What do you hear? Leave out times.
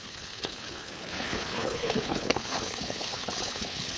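Food frying in hot butter in a pan over a campfire: a steady sizzling hiss full of small pops.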